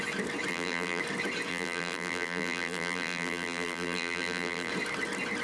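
Foremost QG-1814 rubber grinder and its 2-hp vacuum discharge blower running steadily: a continuous loud mechanical noise with a constant mid-pitched hum and a fine ticking, as ground rubber is blown out through the discharge hose into a box.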